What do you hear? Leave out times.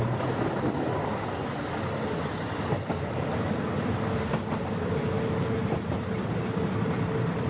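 KiHa 40 diesel railcar running, heard through an open window: steady engine and wheel-on-rail noise.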